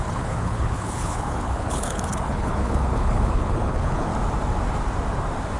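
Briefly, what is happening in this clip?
Steady low outdoor rumble.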